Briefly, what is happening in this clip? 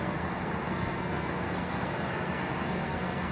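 Metrolink diesel locomotive running steadily at standstill, a low, even engine rumble.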